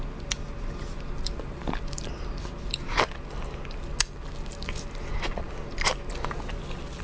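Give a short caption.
Close-miked eating of large whole red prawns: shells cracking and crunching, chewing, and a few longer sucking sounds as the heads are put to the mouth.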